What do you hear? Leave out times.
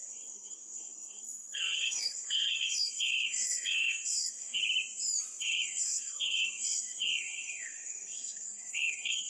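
Forest birds chirping in quick, repeated phrases, several overlapping.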